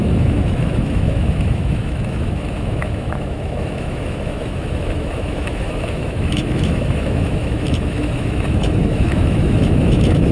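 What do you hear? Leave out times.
Wind rushing over the camera microphone with the mountain bike's tyres rolling on a dirt trail.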